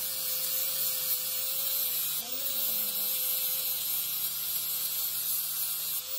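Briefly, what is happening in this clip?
Handheld electric angle grinder running with an abrasive disc against a small metal part: a steady motor whine that sags in pitch and recovers again and again, over a grinding hiss.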